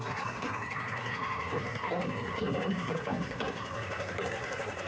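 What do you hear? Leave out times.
Heavy truck engine running steadily, with a faint steady whine and several knocks and clunks.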